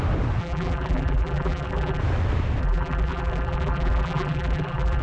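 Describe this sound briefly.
Alfa Romeo Spider driving at a steady pace: a continuous low rumble of engine and tyre noise mixed with heavy wind buffeting on the camera microphone.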